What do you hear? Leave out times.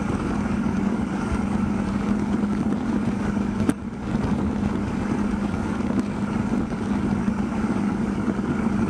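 Steady wind and road rumble on a bicycle's handlebar-mounted camera microphone while riding, with a constant low hum.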